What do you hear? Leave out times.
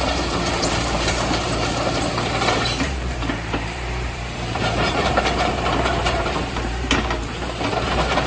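2016 Hyundai HX140 tracked excavator: the diesel engine runs while the machine travels on steel tracks, the track links clanking and rattling.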